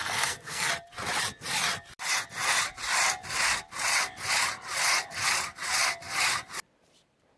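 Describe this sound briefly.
Six-foot two-man crosscut saw cutting through a log, a saw that cuts in both directions.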